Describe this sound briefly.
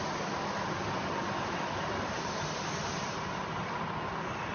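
Live-steam ride-on model locomotive, a Darjeeling-style engine, hissing steam steadily.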